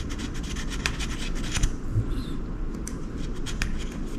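A small metal earring scraped back and forth on a black testing stone (touchstone): a run of short, irregular scratches. These are streak marks being laid down for a gold acid test.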